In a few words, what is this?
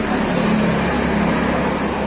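motor vehicle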